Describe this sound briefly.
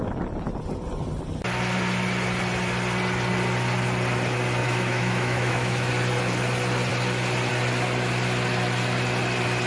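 Wind rumbling on the microphone with a faint motor hum.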